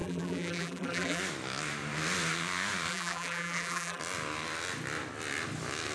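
Dirt bike engines running and revving, the pitch rising and falling again and again.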